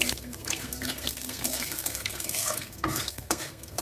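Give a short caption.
Flat metal spatula scraping and clicking repeatedly against a metal kadai while bay leaves and cumin seeds sizzle in hot oil.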